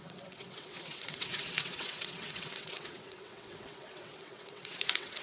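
Bicycle tyres rolling over grit and debris on a woodland trail, a steady crackle with bursts of sharper ticks about a second in and again near the end. A faint steady hum runs underneath.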